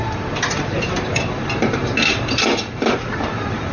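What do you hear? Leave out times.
Light metallic clicks and clinks of kitchen scissors and steel tongs as grilled squid is snipped into rings on a wire grill rack.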